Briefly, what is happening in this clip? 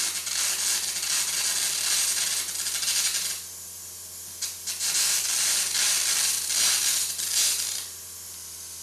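Carbon arc air gouging with a 6.5 mm carbon rod on a 400 amp welder, cutting out the weld around a worn stub shaft.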